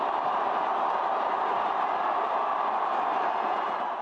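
Large crowd of football fans cheering in celebration, a steady, loud wall of crowd noise.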